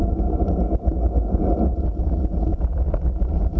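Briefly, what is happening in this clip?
Bicycle riding along a woodland trail: a steady low rumble of the tyres rolling over the trail surface, with frequent small clicks and rattles from the bike.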